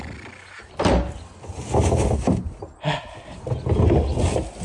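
Wheeled plastic trash cart being pushed along, its wheels and body rumbling and rattling, with a sharp thump about a second in.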